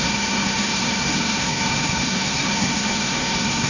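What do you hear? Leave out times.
Cirrus SR22's six-cylinder piston engine and propeller droning steadily in climb, heard inside the cabin.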